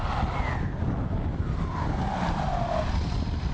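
Ford Mondeo ST TDCi turbodiesel driving past through a straight-through side-exit exhaust: a loud, deep rumble, with a higher whistling note that glides down in pitch about one and a half to two and a half seconds in.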